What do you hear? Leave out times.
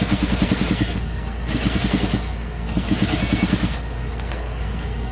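Juki industrial sewing machine stitching a seam in about five short runs, starting and stopping, its needle making a rapid, even clatter over a steady low hum.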